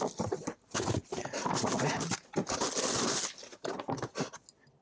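Cardboard box and packaging rustling and scraping as a ceramic fan heater is pulled out of its box, in quick, irregular bursts that stop shortly before the end.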